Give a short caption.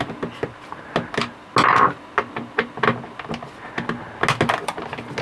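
Irregular clicks and knocks of an angle grinder's plastic body and metal gear head being handled and turned over on a workbench, with a screwdriver nearby.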